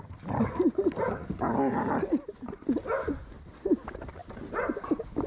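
Pit bulls whining in short, repeated high notes as they crowd around a person in greeting.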